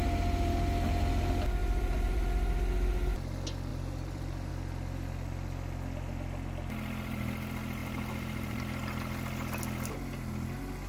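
Mechanical digger's engine running steadily, its level and pitch shifting abruptly several times; it drops noticeably about three and a half seconds in.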